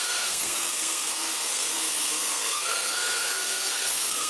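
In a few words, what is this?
table saw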